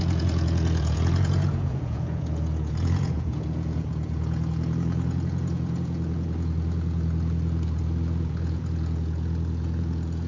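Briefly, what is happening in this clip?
Ford 641 Workmaster tractor's four-cylinder gasoline engine running as the tractor drives off.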